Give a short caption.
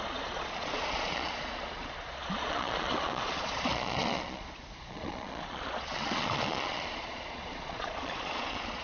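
Small sea waves breaking and washing up a sandy beach.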